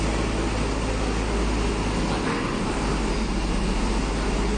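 Steady low diesel rumble as a Hino 500 dump truck drives slowly up a ferry's loading ramp onto the car deck, over the ship's constant machinery drone.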